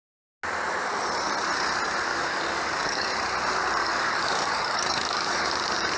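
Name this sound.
go-kart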